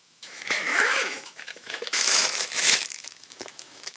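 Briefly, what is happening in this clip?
Packaging being handled: crinkling and rustling of plastic wrapping in several irregular bursts.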